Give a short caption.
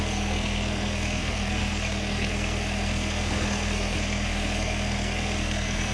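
Heavy diesel engine of earthmoving machinery running steadily at low revs.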